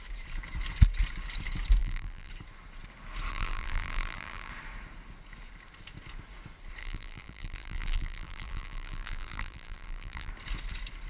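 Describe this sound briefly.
Downhill mountain bike running fast over a rough dirt trail: a steady rush of wind buffeting the microphone, with the bike rattling and sharp knocks as the wheels hit bumps and roots.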